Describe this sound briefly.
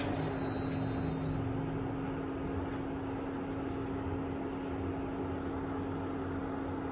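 Steel saucepan of sauce boiling on an electric cooktop, over the cooktop's steady hum and fan noise.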